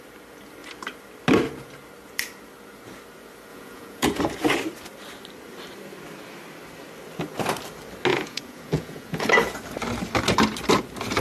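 Kitchen handling noises: a sharp knock about one and a half seconds in, a small click soon after, then a scatter of knocks and rattles in the second half as the plastic juice bottle is handled and things in the refrigerator are moved.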